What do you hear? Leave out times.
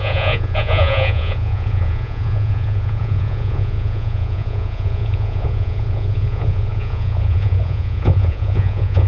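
Boat's outboard motor running steadily at low trolling speed, a low hum.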